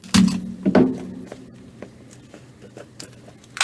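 Cardboard trading-card box being handled: a rustle and scrape about half a second to a second in as the blue inner box is pulled out of its outer box, then a brief sharp sound near the end as its flip-top lid is opened.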